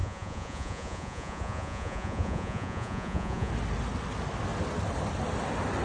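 Steady rushing of wind buffeting the microphone, over water washing against the seawall below; it grows a little louder about one and a half seconds in.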